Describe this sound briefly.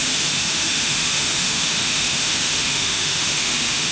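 UV flatbed printer running.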